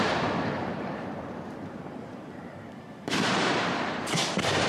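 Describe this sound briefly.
Aerial fireworks shells bursting overhead.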